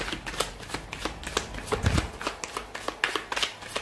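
A deck of tarot cards being shuffled by hand: a quick, irregular run of soft card clicks and flicks, with a dull low knock about halfway through.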